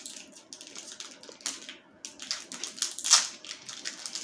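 Foil wrapper of a Pokémon trading-card booster pack crinkling and crackling as it is picked at and torn open by hand, in quick irregular crackles, the sharpest a little past three seconds in.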